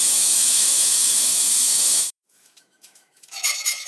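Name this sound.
metal file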